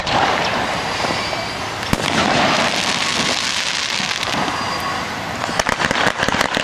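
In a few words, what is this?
fireworks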